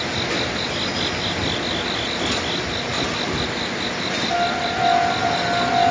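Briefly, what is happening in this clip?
Station noise around two Meitetsu electric trains standing at the platform.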